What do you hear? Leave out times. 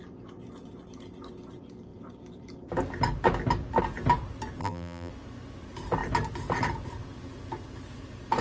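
Kitchen utensil noise while cooking scrambled eggs: a few sharp knocks and clatters early on.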